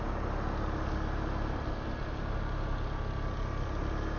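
Steady low road and engine rumble of a vehicle being driven, with a faint steady hum that grows a little stronger partway through.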